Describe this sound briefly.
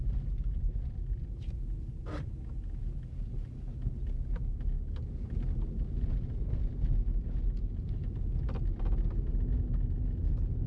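Car heard from inside the cabin while driving slowly on snowy roads: a steady low rumble of engine and tyres.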